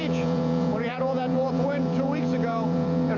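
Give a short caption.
A skiff's outboard motor running under way at a steady pitch.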